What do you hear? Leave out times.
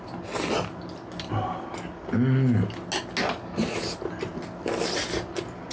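Noodles being slurped and chewed at a table, in repeated short hissy slurps, with chopsticks and dishes clinking.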